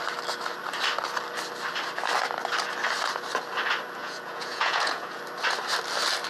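Brown kraft-paper mailer envelope being opened by hand: irregular crinkling and rustling of stiff paper with sharp crackles.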